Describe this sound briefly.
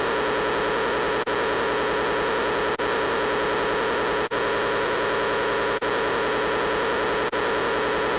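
Dense, steady drone like static or mains hum: Peppa Pig's "I'm Peppa Pig" voice clip stacked on itself so many times that no words come through.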